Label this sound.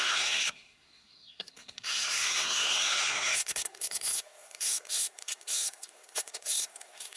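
paint scraper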